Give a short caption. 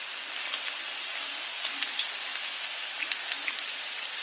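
Banana fritters frying in hot oil in a nonstick pan.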